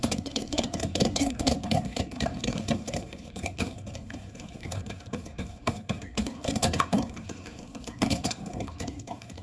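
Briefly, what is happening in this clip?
Wire whisk beating eggs in a glass bowl: a rapid run of light clicks as the wires strike the glass.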